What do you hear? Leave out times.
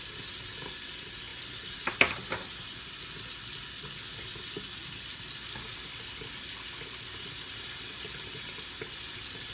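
Steady sizzling hiss of grits cooking in a stainless steel pan on a stove.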